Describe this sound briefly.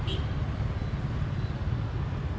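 Road traffic.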